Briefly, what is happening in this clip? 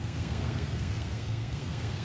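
Several demolition derby vans and trucks running their engines hard, loud and continuous, with pitch swinging up and down as drivers rev repeatedly and overlapping revs from different vehicles.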